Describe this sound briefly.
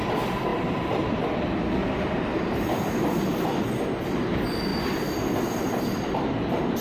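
A New York City subway train runs along the platform and pulls out of the station.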